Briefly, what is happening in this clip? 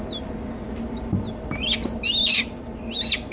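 Downy herring gull chicks peeping in short high calls. A few single peeps come first.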